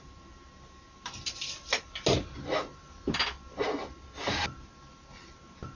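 Beech boards being handled on the mitre saw table: a string of wooden knocks and scrapes from about a second in until near the end, the loudest a little after two seconds in. The saw is not running.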